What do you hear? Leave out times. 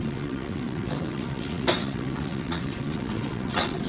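Metal ladle clanking against a wok as a cook tosses stir-frying noodles.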